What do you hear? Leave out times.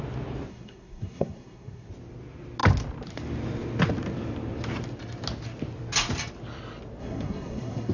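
Thumps, knocks and scuffs of a person climbing in through a window and over the sill.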